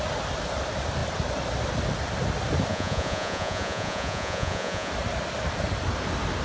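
Ocean surf: small waves breaking and washing up the shallows in a steady rush, with uneven low rumble of wind on the microphone.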